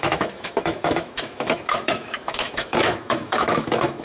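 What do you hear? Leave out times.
Aluminium scaffold platform being set onto a rung, with many irregular knocks and rattles as its frame and hooks strike the aluminium tubes.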